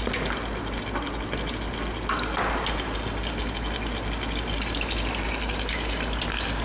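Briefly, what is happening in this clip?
Battered pig's trotters frying in hot oil: a steady, quiet sizzle with occasional spatter, and a few sharp clicks of kitchen utensils.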